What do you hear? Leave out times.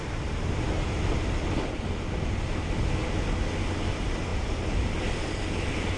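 Motorcycle riding at highway speed: a steady rush of wind on the camera microphone over the low, even drone of the Yamaha Fazer 150's engine and the road.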